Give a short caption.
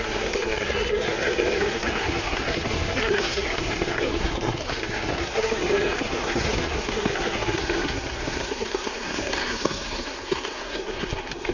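Gravel bike tyres rolling over a loose gravel road: a steady crunching rush of gravel under the wheels.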